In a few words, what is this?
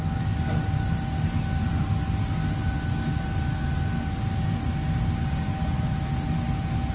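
kitchen machinery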